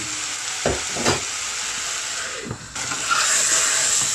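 Chicken and diced vegetables sizzling in a stainless steel saucepan while a metal spoon stirs and scrapes through them, with a few short knocks of the spoon. The sizzle dips briefly about three seconds in.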